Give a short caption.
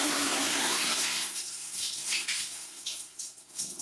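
Water spraying steadily from a garden hose spray nozzle onto a car bonnet, rinsing a freshly sealed surface to test its water beading and sheeting.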